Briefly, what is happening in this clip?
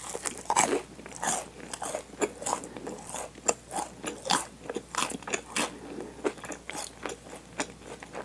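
Close-miked bites into a crisp toasted sandwich bread filled with Nutella.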